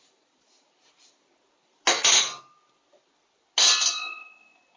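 Two stones dropped one after the other into an empty stainless steel saucepan, each landing with a loud clank. The pan rings on briefly after each, longer after the second.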